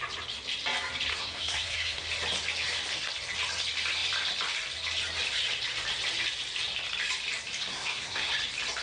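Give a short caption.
A whole fish shallow-frying in hot oil in a wok.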